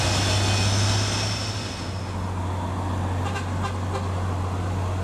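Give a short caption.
Heavy diesel dump truck engines running hard under load on a steep climb, a steady deep drone.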